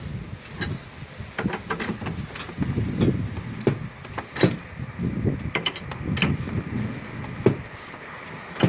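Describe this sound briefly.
Fiat Doblo's spare-wheel winch being cranked anti-clockwise with its tool handle to lower the spare wheel on its cable: irregular metallic clicks and clunks from the turning crank.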